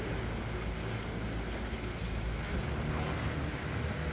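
Boat under way: a steady low engine drone under a constant rush of wind and water.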